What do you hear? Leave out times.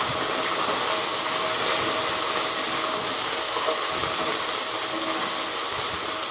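Chopped vegetables sizzling in hot refined oil in an aluminium kadai as they are stir-fried and half-fried.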